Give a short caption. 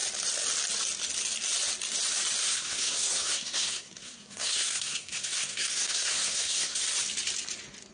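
Clear plastic wrapping crinkling as it is handled and pulled off a photobook.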